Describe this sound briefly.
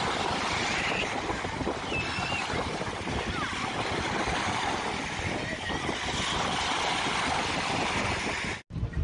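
Small sea waves breaking and washing up a sandy, shingly shore, with wind buffeting the microphone.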